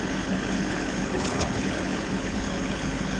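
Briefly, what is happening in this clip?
An engine running steadily at a constant speed, its pitch unchanging.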